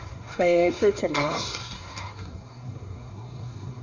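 A steel spoon scraping and clinking against an iron kadai as dry red chillies are stirred, the chillies fully dry-roasted. The clinks come in the first two seconds; after that only a low steady hum remains.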